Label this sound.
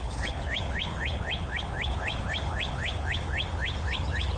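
bird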